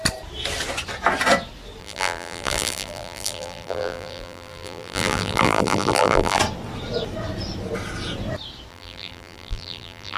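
Metal clinks, knocks and scrapes of hand tools and parts as a rusty Honda lawn mower engine is taken apart. The loudest is a clattering scrape about five to seven seconds in, as the sheet-metal engine shroud is lifted off.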